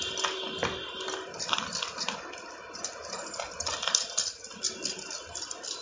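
A bar of charcoal soap with walnut granules being rubbed over a wet hand above a basin of water: irregular wet, scratchy rubbing with many small clicks.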